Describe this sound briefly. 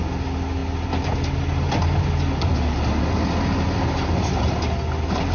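Automated side-loader garbage truck's diesel engine revving up and down again and again as it drives the hydraulic arm that lifts and empties trash carts. Several sharp bangs.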